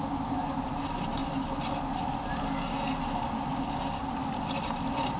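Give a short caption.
Roborovski dwarf hamsters scurrying over dry leaf and wood-shaving bedding: a light rustling patter that comes in clusters, over a steady low hum.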